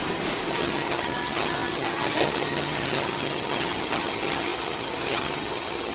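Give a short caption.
Steady road and wind noise of a car driving at speed across a bridge, heard from inside the car.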